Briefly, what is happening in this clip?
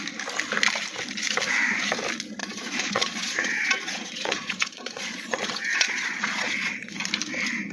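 Hands kneading and scrubbing chopped duck meat with rock salt and vinegar in a stainless steel bowl, washing off the raw smell. Wet squelching with many small clicks and clinks of meat and salt against the steel.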